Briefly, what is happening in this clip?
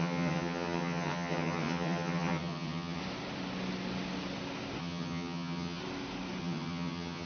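Small electric fan blowing air across a charcoal grill.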